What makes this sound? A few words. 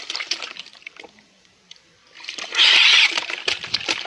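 bird splashing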